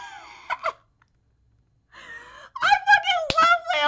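A woman laughing: a laugh falls away and fades in the first second, then after a short pause high-pitched laughter starts again about three seconds in.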